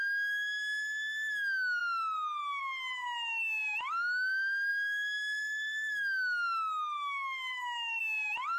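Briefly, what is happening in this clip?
SAMU ambulance motorcycle siren on its wail setting. It sounds continuously, each cycle sweeping quickly up in pitch, cresting.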